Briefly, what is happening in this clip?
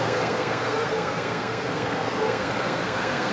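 D&S car wash dryer blowers running at full speed.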